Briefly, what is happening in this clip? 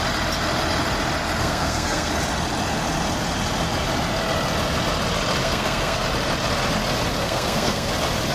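Common-rail diesel engine of a John Deere 5075E tractor and its mounted combine-harvester machinery running steadily while harvesting wheat, a loud continuous low drone.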